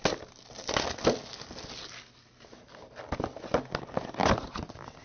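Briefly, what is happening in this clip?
A 2014 Topps Finest trading-card box and its wrapping being opened by hand, giving crinkling, tearing and rustling in irregular bursts with short pauses between them.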